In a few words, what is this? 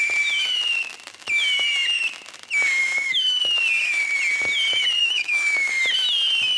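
firework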